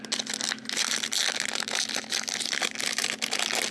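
Foil booster-pack wrapper crinkling and rustling as it is handled and torn open, a dense run of small crackles.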